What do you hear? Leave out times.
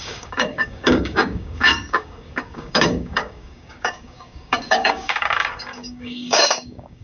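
Metal hand tools clicking and clinking against the transmission as its bolts are worked on: a run of light, quick ticks.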